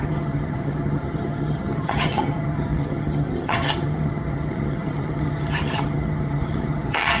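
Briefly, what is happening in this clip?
Chef's knife slicing boiled pork belly thinly on a cutting board, the blade knocking sharply on the board a few times as each slice comes free.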